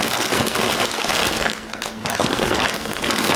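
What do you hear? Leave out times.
Okonomiyaki frying in a hot pan: steady sizzling, cut off briefly a few times.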